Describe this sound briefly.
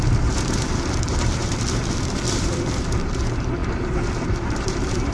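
Typhoon rain pattering on a car's windshield and roof, heard from inside the cabin over a steady low road and engine drone while driving at expressway speed. The windshield wipers sweep now and then.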